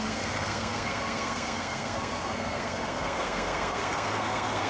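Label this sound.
semi truck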